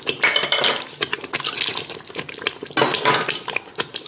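Thick masala sauce boiling hard and spluttering in an electric pressure cooker's inner pot, a busy patter of small pops, with a utensil scraping and clinking against the pot twice, about half a second in and about three seconds in.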